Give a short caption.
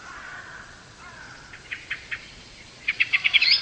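Small birds calling and singing.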